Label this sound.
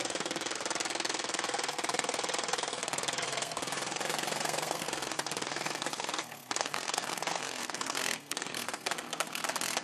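motorcycle engine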